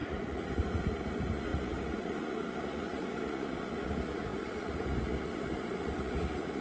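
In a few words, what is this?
model jet turbine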